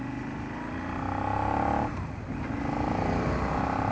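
Motorcycle engine running as the bike rides along the road. It climbs slightly and grows louder for the first two seconds, dips briefly just after two seconds in, then runs on steadily.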